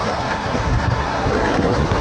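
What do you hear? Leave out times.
Shallow surf washing in and out around a person wading and pulling a shark through it, with splashing and wind on the microphone.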